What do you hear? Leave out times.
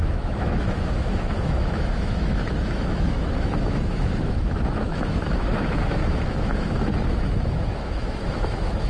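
Wind rushing over the camera's microphone as an Orbea Rallon enduro mountain bike descends a grassy track at speed, mixed with the rolling noise of its tyres and rattling from the bike.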